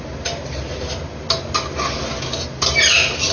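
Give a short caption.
Steel slotted spoon and ladle scraping and clinking against an aluminium kadai, lifting fried potato fingers out of the oil and scooping some of the oil off. Now and then a scrape squeaks, rising in pitch.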